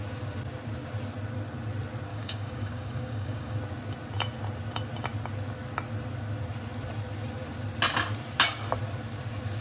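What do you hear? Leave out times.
Onions and tomatoes frying in a nonstick pan with a steady sizzle while a wooden spatula stirs them. A few sharp knocks of utensils on the pan are scattered through.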